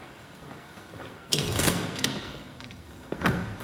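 A glass door to the courtyard being opened: a sudden clatter of the handle and door about one and a half seconds in, a click soon after, then a second sharp knock a little before the end.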